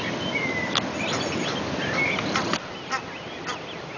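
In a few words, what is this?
goose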